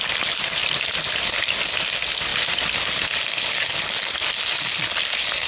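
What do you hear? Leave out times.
Chicken pieces deep-frying in hot oil in a kadai, a steady, dense sizzle full of fine crackles.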